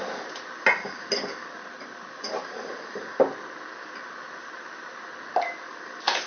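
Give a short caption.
Clinks and knocks of glassware and utensils being handled: a glass flour jar's clamp lid opened and a spatula scooping flour against the glass.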